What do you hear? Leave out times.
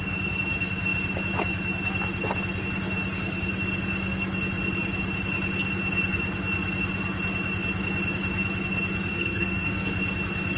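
A steady, high-pitched whine held on one pitch throughout, over a constant low hum and a faint hiss, with a few faint brief ticks.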